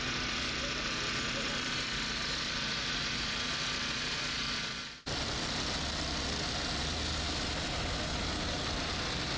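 Steady engine running at a road-crash rescue scene, with voices of emergency workers in the background. The sound breaks off sharply about five seconds in and picks up again at once.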